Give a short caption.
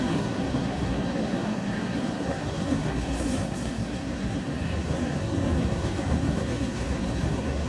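A freight train of covered hoppers and tank cars rolls through a grade crossing with heavy, steady wheel and rail noise.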